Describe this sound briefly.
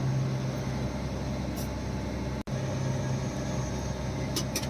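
A fishing boat's engine running steadily, a constant low drone with a hum.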